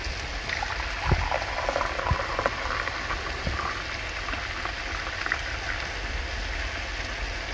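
Coffee poured from a French press into a cup, a steady trickle of liquid, with a couple of small knocks in the first few seconds.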